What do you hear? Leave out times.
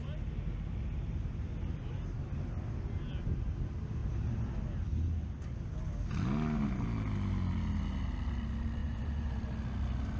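McLaren twin-turbo V8 idling.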